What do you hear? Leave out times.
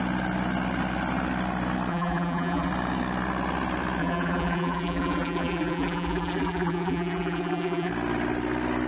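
Massey Ferguson 185 tractor's four-cylinder diesel engine running steadily under load while pulling a rotary tiller through a flooded paddy on paddle-track wheels.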